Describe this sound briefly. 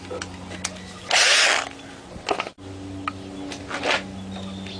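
Electric drill running at a screw hole in a wooden door-frame rail.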